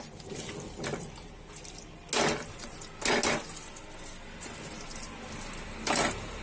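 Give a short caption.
Spatula stirring and scraping crumbled paneer and masala in a metal kadhai: irregular scrapes and knocks against the pan.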